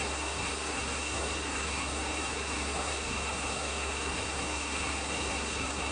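Countertop blender running steadily, pureeing a green salsa of roasted chiles, cilantro, sour cream and cheese into a smooth liquid: an even motor hum with a thin high whine.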